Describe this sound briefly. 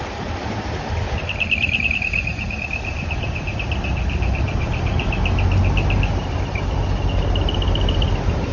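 Large diesel trucks with custom art-truck decoration idling and driving slowly past, a steady low engine rumble.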